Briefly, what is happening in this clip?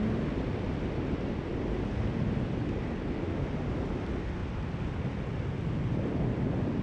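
Wind rushing over the jumper's head-mounted camera microphone during a parachute descent.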